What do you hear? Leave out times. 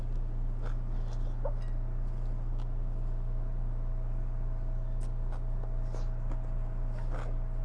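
Close mouth sounds of someone eating: scattered small wet clicks and smacks of chewing and slurping strands of food, with now and then a light clink of chopsticks. A loud steady low hum underlies it all, with a faint steady whine above it.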